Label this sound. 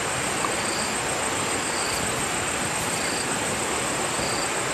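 insects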